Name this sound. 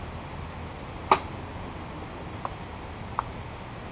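knock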